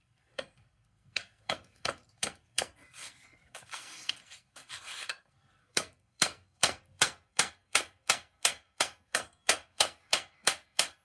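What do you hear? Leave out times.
Ball-peen hammer striking a red-hot steel bar over the edge of an anvil to bend it.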